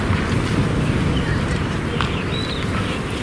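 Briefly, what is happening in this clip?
Open-air ballpark background.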